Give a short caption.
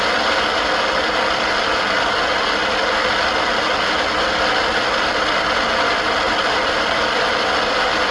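Steady hiss of static from a ghost-hunting EVP device, with no voice coming through it in answer.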